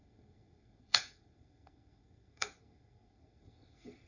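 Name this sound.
push button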